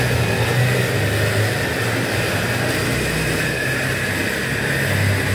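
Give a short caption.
Model trains running on a layout: a steady electric-motor whir with the rolling noise of wheels on the track.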